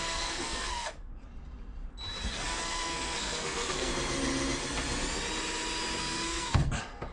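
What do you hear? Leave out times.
Cordless drill-driver running in several short bursts.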